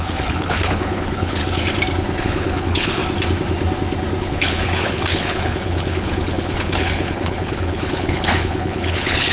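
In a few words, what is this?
concrete vibrator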